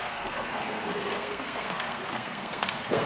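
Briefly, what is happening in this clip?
Polar bear swimming in a pool: water sloshing and lapping steadily.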